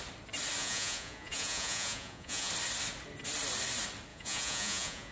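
KN95 mask-making machine running, its compressed air hissing steadily. About once a second the hiss breaks off briefly and comes back as a loud burst of air, in step with the machine's cycle as each mask is thrown out into the box.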